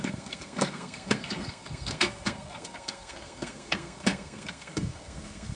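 Wooden boards knocking and clattering in a loaded wheelbarrow as it is pushed over bumpy grass: a run of irregular sharp knocks, several a second.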